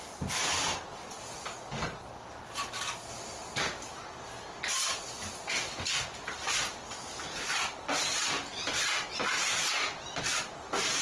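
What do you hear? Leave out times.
Wide steel plastering blade scraped across a patched plaster ceiling in repeated short strokes, scraping back the set coat of compound.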